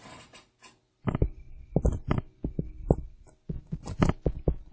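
Stylus writing on a pen tablet: an irregular run of quick taps and dull knocks, starting about a second in, as the pen strokes hit the surface.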